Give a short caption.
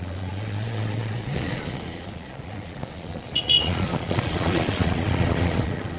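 Street traffic with motorcycles running by.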